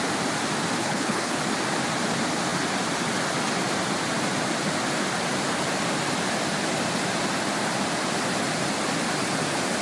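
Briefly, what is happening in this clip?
Iguaçu Falls' cascades and rapids, a steady heavy rushing of falling water.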